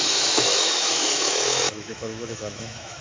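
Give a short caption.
Bosch jigsaw cutting fibreboard, its motor pitch sagging and recovering as the blade loads in the cut.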